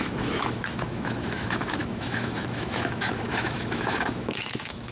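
Paper and cardstock rustling and crinkling as hands handle a decorated paper bag card and its tags, with scattered small clicks and a louder rustle about four and a half seconds in.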